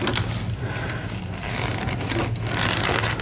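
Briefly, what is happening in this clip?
Stacks of Australian polymer banknotes handled and riffled through.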